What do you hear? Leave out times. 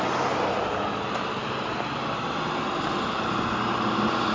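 Road traffic passing.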